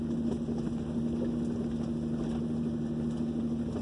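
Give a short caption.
Truck engine running steadily at low speed on a dirt trail, heard from inside the cab.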